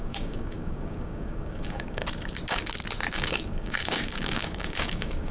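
Thin plastic seal and sticker being peeled and torn off a small plastic barrel of slime: crackly crinkling and tearing, with one sharp click near the start and denser crackling in the second half.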